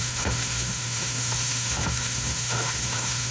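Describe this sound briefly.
Chopped onions, garlic, thyme and tomatoes sizzling in hot bacon fat in a frying pan, with a steady hiss.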